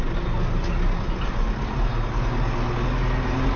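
2008 Zetor tractor's diesel engine running steadily.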